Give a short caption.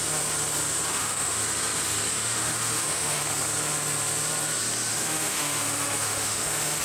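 Engine brush cutter idling steadily, a low even hum, with cicadas droning in a steady high pitch.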